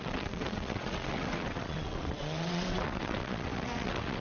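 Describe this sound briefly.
DJI Phantom 2 quadcopter's electric motors and propellers buzzing steadily in flight, the pitch swooping up and down briefly a few times as the rotor speeds change, with wind noise on the onboard GoPro's microphone.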